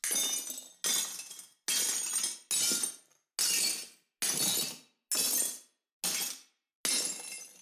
Sound effects > Objects / House appliances
GLASBrk Hammer Smash Mason Jar
broke some mason jars with a hammer in my studio. experimented with blending the SM57 with my DR-07x.
destruction, bottle, smash, jar, window, break, glass